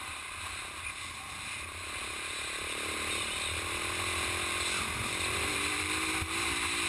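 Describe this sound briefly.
Husaberg 450 FE single-cylinder four-stroke dirt bike engine and wind noise heard from a helmet camera while riding on gravel.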